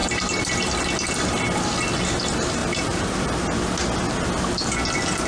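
Wort dripping and trickling faintly from a transfer tube into a glass carboy, with small irregular drip ticks.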